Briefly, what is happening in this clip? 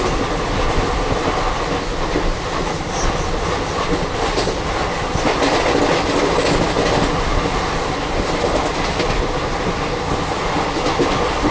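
A passenger train coach running along at speed, heard from on board: a steady rumble of wheels on rails.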